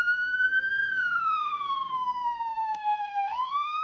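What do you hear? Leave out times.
Police car siren sounding in a steady wail.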